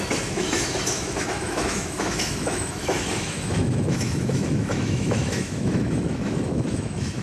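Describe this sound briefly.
Freight train hopper cars rolling past, steel wheels clacking rhythmically over the rails, with a thin, steady high squeal.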